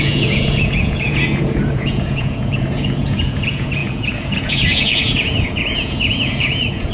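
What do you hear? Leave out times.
Several small songbirds singing and chirping, with short trills and rising notes, over a low rumbling background noise.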